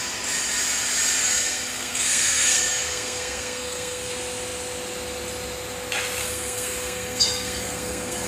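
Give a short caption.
Rotary screw air compressor running unloaded.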